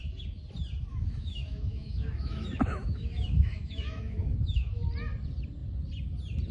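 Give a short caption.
Chickens clucking and cheeping: a steady run of short, falling chirps, over a low rumble on the microphone.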